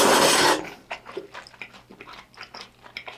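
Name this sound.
eating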